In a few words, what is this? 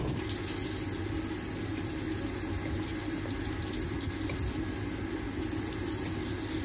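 hose water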